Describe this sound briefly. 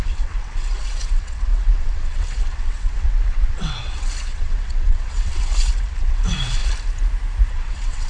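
Wind rumbling on the microphone, with repeated swishes of water and wet grass as someone wades through a flooded, weedy pond edge pushing a pole through the vegetation.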